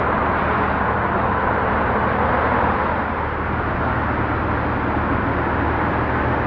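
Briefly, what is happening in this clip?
Steady city traffic ambience beside a river embankment road: a continuous wash of car and road noise over a constant low engine hum.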